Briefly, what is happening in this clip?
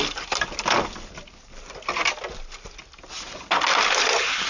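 Fallen bamboo and brush being pulled and pushed aside by hand.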